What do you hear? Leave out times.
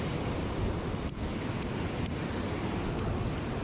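Steady rush of river water pouring over a low concrete weir into whitewater, a constant, even roar.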